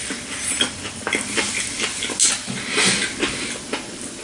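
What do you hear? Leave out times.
A person chewing a mouthful of crispy fried chicken sandwich.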